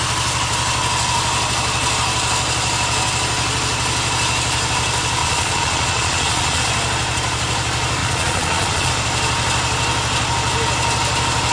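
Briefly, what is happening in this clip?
Band sawmill running, its blade cutting lengthwise through a log.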